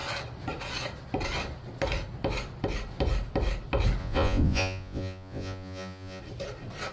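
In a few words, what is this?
wood scraper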